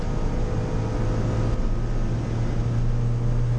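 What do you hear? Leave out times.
Supercharged Subaru BRZ's flat-four engine working hard on track, heard from inside the cabin. Its pitch rises and falls as the car accelerates and slows through the lap.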